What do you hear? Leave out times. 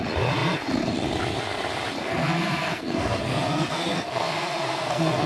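Husqvarna XP two-stroke chainsaw running at full throttle as it cuts into a log, the pitch dipping slightly as the bar bites.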